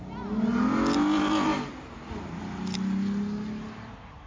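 Sports car accelerating away hard, its engine note rising to a peak, then dipping sharply about two seconds in before pulling up again and fading into the distance, with two sharp cracks along the way.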